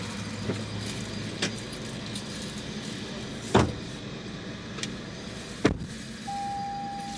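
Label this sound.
car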